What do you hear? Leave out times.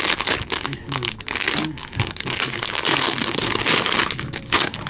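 Foil trading-card pack wrapper being torn open by hand, with clear plastic wrapping crinkled as the contents are pulled out: a dense run of crackles and rustles.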